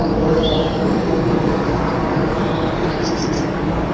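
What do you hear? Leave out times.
Distant Boeing 747 jet engines, a steady low rumble from the four-engined airliner climbing away high overhead, with a few bird chirps.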